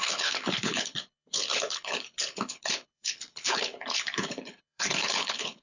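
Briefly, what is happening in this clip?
Foil wrapper of a Pokémon TCG booster pack crinkling and tearing as it is pulled open by hand, in quick crackly runs with short pauses.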